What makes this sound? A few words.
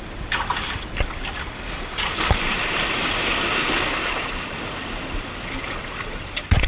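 waves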